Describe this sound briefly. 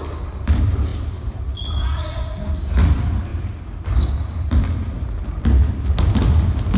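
Basketball bouncing repeatedly on a hardwood gym floor during play, with sneakers squeaking in short high chirps and players calling out, echoing in a large hall.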